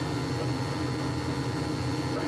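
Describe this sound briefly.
Gas-fired Weil-McLain hot water boiler running on its burner, a steady even rumble and hum.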